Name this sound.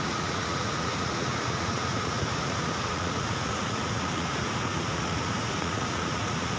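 rushing water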